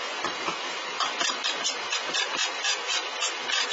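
Stir stick clicking against the wall of a small cup of epoxy resin as it is stirred briskly, about four clicks a second from about a second in. The resin is being stirred hard on purpose to work air bubbles into it.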